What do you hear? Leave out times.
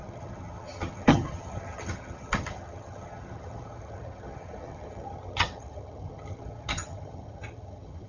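Irregular small clicks and taps of a screwdriver, screws and metal parts as an LCD TV's chassis and boards are taken apart.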